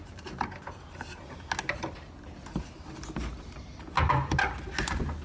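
Small plastic clicks and rubbing as a third brake light's wiring harness and connector plug are worked loose by hand, getting louder and busier about three and a half seconds in.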